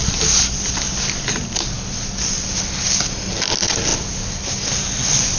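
Soft rustling and handling noise as hands and a paper towel rub against a long-haired Persian cat's fur. There is a light click about one and a half seconds in and a louder spell of rustling about three and a half seconds in.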